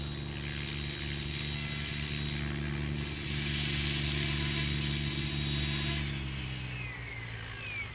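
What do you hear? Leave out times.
Mikado Logo 600 SE electric RC helicopter hovering close, rotor and motor running at a steady pitch.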